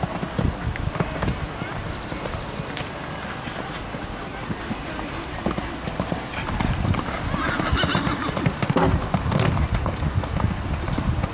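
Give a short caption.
Pony cantering on sand arena footing, its hoofbeats a run of soft, muffled thuds.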